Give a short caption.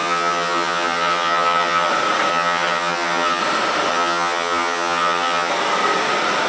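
Handheld hair dryer running steadily.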